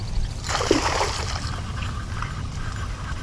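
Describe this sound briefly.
A hooked fish splashing at the surface of a pond.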